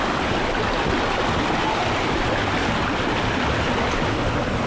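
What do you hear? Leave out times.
A stream's water rushing steadily in an even, unbroken wash.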